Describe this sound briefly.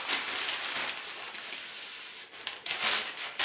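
Plastic mailer bag crinkling and rustling in uneven swells as it is opened and a foam-wrapped parcel is pulled out of it.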